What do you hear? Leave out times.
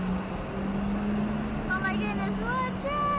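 City bus engine running as the bus moves off close by.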